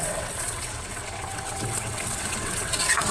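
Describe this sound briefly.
Spicy squid sauce sizzling in an aluminium wok.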